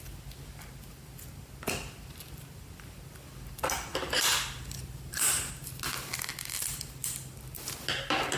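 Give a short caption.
Scissors cutting small plastic and rubbery toy pieces, with crinkling and snipping in scattered bursts between quiet stretches.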